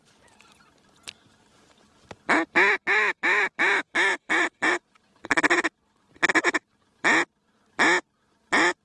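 Mallard duck call blown close to the microphone. About two seconds in comes a quick run of about eight loud hen quacks, then a short chatter, then single quacks spaced less than a second apart.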